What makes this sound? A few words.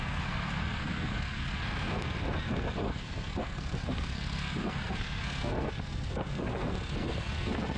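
tractor engine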